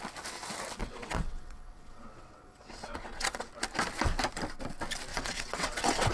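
A cardboard SP Authentic hockey card box being handled and opened by hand: taps, scrapes and rustling. There is a sharp knock about a second in, then a quieter moment, then a busy run of clicks and rustles as the lid is worked and the packs are pulled out.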